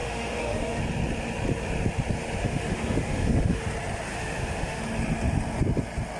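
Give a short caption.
An engine idling steadily with a faint hum, over the wash of surf.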